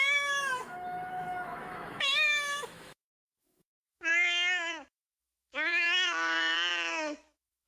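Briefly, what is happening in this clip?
Domestic cats meowing.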